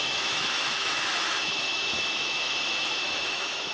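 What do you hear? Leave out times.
Hector Rail class 241 electric locomotive standing with its equipment running: a steady hissing whine.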